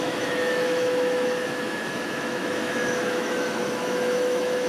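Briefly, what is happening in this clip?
Hoover PowerScrub XL Pet carpet cleaner running on its deep-clean setting, its 10-amp suction motor and brushes going steadily as it is pushed over wet carpet. A steady motor hum carries a fainter higher whine that drifts slowly up and down.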